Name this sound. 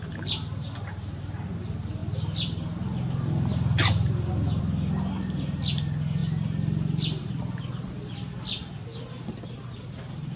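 animal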